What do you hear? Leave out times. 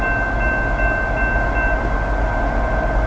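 Approaching freight train heard from a distance: a low rumble under a few steady high-pitched tones.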